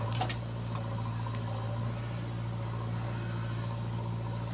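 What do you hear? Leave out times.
JCB 3DX backhoe loader's diesel engine running steadily under hydraulic work as the backhoe arm swings and digs sand.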